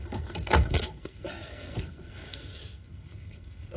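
A few scattered metallic clicks and light knocks from a socket ratchet and torque multiplier being worked against a very tight axle nut.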